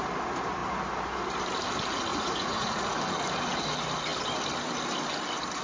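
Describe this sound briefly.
Diesel fuel pouring steadily into a tractor's fuel tank during refuelling, a continuous liquid rush.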